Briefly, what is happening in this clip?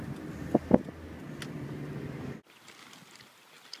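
A car's cabin noise, a steady low hum of engine and road.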